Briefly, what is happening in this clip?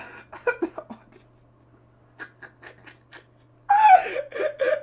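A man laughing hard.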